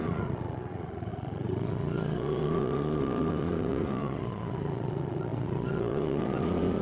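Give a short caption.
A motor vehicle's engine running with road noise while driving along at a steady pace.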